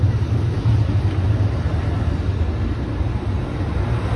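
Amtrak Pacific Surfliner bilevel passenger train rolling slowly past along the platform, a steady low rumble.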